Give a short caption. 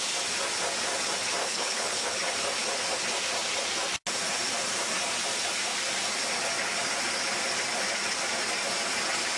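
Rotary glass-bottle soft-drink filling and capping line running at speed.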